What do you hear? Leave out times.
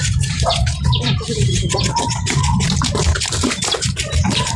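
Small birds chirping, over scattered clicks and rustles of hands working on a raw pig's head.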